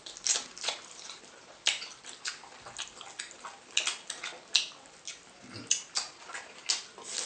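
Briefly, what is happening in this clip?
Close-miked wet chewing and lip smacking of people eating chicken curry with rice by hand, with the squelch of fingers working rice into the gravy: a steady run of irregular short smacks and clicks.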